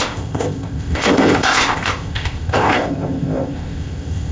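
Hands handling the plastic fittings and controls of an anesthesia gas machine: a few short knocks and clicks, about a second apart.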